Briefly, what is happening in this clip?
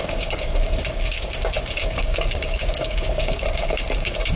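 Underwater ambience heard through an action camera's housing: a steady hiss with a dense, fine crackle of tiny clicks.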